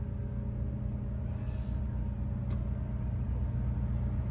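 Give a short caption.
Ferry's diesel engines running with a steady low drone and hum as it comes in to the dock.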